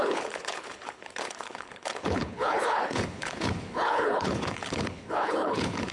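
A children's kapa haka group chanting loud calls in unison, with sharp slaps and thumps of the performance's body and floor actions. There are about four strong shouts, the deeper thumps starting about two seconds in.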